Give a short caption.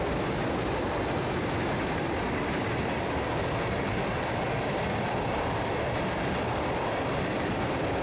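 CSX freight locomotive's air horn sounding for a road crossing: the tail of one blast.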